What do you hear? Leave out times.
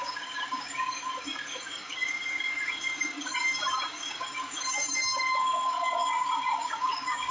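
Sawmill band saw running and cutting through a large timber, a steady high-pitched squealing whine.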